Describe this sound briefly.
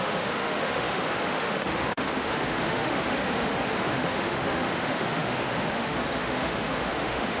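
Steady, loud rushing noise of an on-board fish processing line: machinery running and water flowing through the fish channels and conveyors. The noise shifts slightly a few times but never stops.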